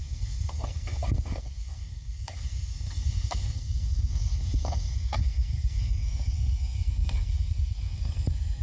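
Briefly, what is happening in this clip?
Metal spoon stirring and scraping greens frying in a pan over a wood fire, with a sizzle and clinks against the pan under a low rumble.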